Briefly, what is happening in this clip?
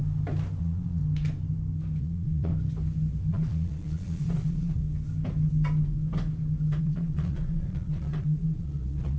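A steady low drone.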